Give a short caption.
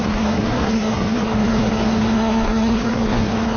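Race car engine at high revs, recorded from an onboard camera.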